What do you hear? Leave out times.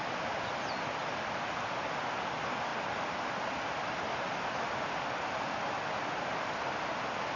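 River water rushing steadily over shallow rapids.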